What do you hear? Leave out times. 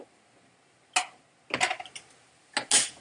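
Hard-shell trombone case being closed, its metal latches snapped shut one after another: a string of sharp clicks and snaps.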